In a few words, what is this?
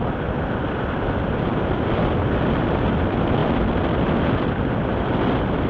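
wind noise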